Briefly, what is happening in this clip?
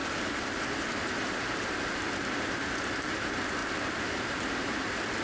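Breaded smallmouth bass fillets sizzling in a frying pan of hot oil.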